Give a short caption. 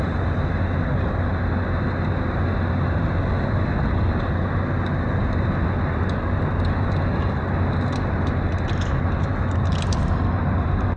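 Steady engine and road noise inside a moving Opel car's cabin at driving speed: a loud, even low rumble with tyre hiss above it.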